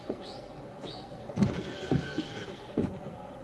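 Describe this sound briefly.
Steady low hum of a Garmin Force electric trolling motor holding the boat on its anchor lock, with irregular soft knocks against the hull.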